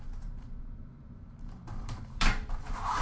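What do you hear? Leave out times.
A cardboard box of trading cards being handled and opened by hand: scattered rustles, scrapes and light taps of cardboard.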